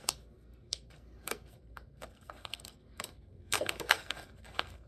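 Foil tea pouch crinkling and crackling as it is handled and pulled open at the top, with a denser run of crinkles about four seconds in.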